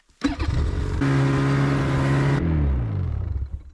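An engine runs loudly on a steady note from about half a second in; near the end its pitch drops and it fades away.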